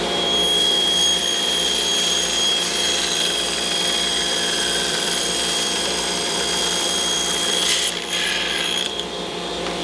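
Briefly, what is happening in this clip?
Table saw running with a steady hum and a high whine, cutting PVC pipe.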